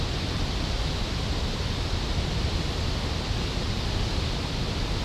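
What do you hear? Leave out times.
Heavy flow of water pouring over a concrete dam spillway and crashing into the churning whitewater below.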